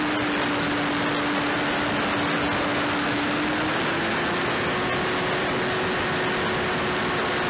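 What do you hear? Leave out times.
Onboard sound of an RC foam airplane's electric motor and propeller running at cruise throttle: a steady whine over heavy wind and prop-wash hiss.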